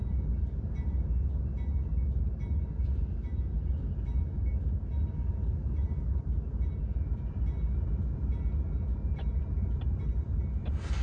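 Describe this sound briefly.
Union Pacific freight train approaching slowly, its lead diesel locomotives (a GE ES44AC and an AC4400CW) making a steady low rumble.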